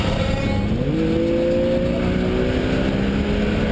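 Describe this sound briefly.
Jaguar car engine heard from inside the cabin while racing.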